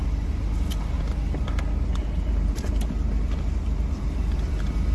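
Steady low rumble inside a parked car's cabin, as of the engine idling, with a few faint scattered clicks over it.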